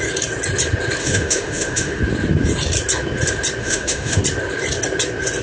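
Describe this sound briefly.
Grooming shears snipping through a standard poodle puppy's thick curly coat.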